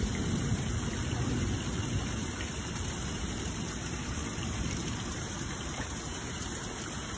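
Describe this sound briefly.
Rain falling steadily through a thunderstorm.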